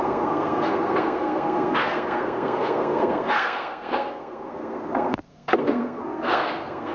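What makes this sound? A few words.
machine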